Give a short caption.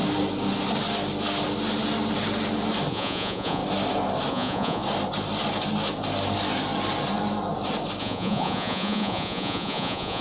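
Clear plastic food-prep gloves crinkling and rustling as raw meatball mixture is pressed and rolled by hand, over a steady hiss.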